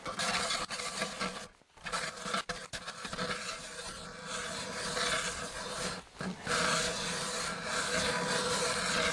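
Hand-cranked ice auger boring through thick lake ice: a steady rasping grind of the blades cutting ice, dropping off briefly a few times as the crank is reset. It has not yet broken through to water.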